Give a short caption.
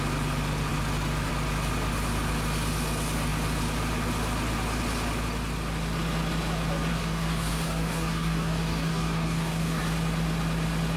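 Fire engine's engine running steadily to drive its pump, a constant low drone under the hiss of hose streams.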